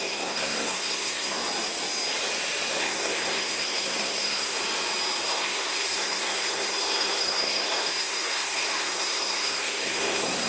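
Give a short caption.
A high-speed electric motor running steadily, a high whine over a steady hiss.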